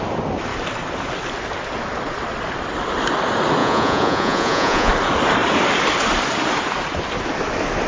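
Sea surf washing and breaking over shoreline rocks, with wind buffeting the microphone. A couple of brief knocks and a sharp click stand out over the surf.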